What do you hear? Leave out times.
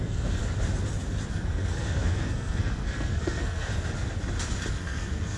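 Freight train cars rolling steadily past, with the continuous rumble of steel wheels on rail from covered hoppers, a tank car and autorack cars.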